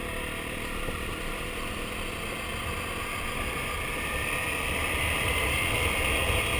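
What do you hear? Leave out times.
Dual-sport motorcycle engine running under way on a dirt trail.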